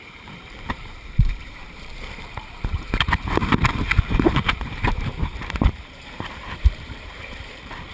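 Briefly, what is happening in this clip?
Shallow water running through a drainage pipe, with scattered thumps and knocks as a person crawls through it, body and gear bumping the pipe.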